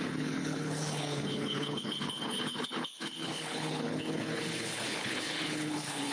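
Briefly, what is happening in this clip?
A column of motorcycles riding past one after another, engines running and revving.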